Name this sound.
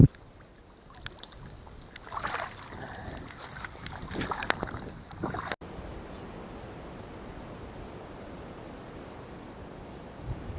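rain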